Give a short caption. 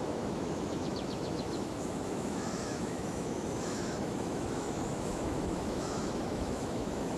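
Steady outdoor rush of wind and sea, with faint, scattered bird calls on top.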